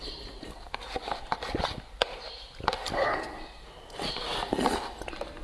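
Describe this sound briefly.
Slurping and chewing rice noodles eaten straight from a paper cup held to the mouth, with chopsticks clicking against the cup.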